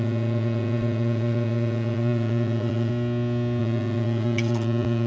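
Dental lab vibrator running with a steady low hum while wet stone is vibrated into an impression tray held on its platform. There is one faint click near the end.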